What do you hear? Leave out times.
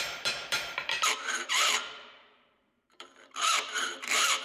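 Steel being worked by hand.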